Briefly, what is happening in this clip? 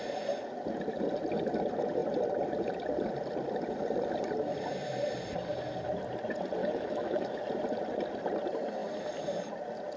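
Scuba breathing through a regulator, heard through an underwater camera housing.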